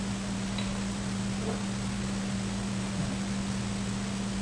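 Steady hiss with a low electrical hum underneath: the recording's background noise.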